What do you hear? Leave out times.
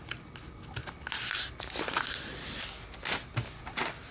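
Square of origami paper being folded by hand, a side edge brought in to the centre crease and pressed flat. It rustles and crinkles in irregular bursts, with short sharp ticks as fingers run down and press the creases.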